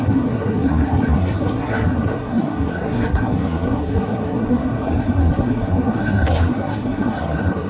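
Alexander Dennis Enviro400 (Trident 2) double-decker bus under way, heard from inside the cabin: a steady engine and driveline drone with a constant whine over it. There is a single rattling knock about six and a half seconds in.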